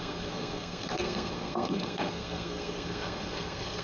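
Three light taps and clicks of a pH meter's probe and plastic bottles being handled as the electrode is set into a small bottle of calibration solution, over low room hiss.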